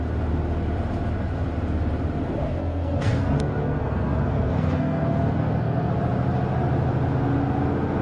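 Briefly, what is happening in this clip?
A 2002 Neoplan AN440LF transit bus's Cummins ISL inline-six diesel and Allison B400R automatic transmission running under way, heard from inside the passenger cabin.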